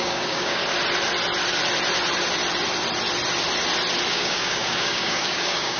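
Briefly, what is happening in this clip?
Single-disc rotary floor machine running steadily as it scrubs a prayer carpet: an even hiss of motor and brush that holds the same level throughout.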